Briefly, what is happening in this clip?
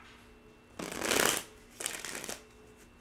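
A deck of tarot cards shuffled by hand, in two short bursts.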